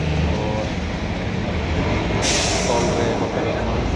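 A steady low engine rumble, with a sudden hiss starting about two and a half seconds in and lasting over a second.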